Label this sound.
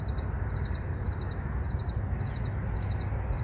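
insect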